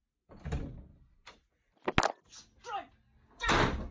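Interior door being slammed: a run of thuds and knocks, the loudest a sharp bang about two seconds in, with another loud burst near the end.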